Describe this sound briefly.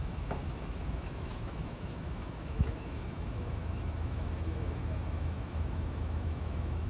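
Steady high-pitched chorus of insects, with a low steady hum underneath.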